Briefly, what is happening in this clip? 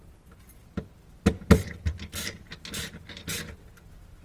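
Hands handling electrical wires and a small hand tool: clicks, rattles and rustles.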